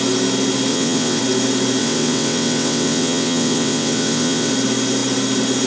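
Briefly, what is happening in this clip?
CNC milling machine spindle running at a steady speed while its small engraving cutter cuts lettering into the steel receiver of a Thompson submachine gun: a constant hum with a high whine over it.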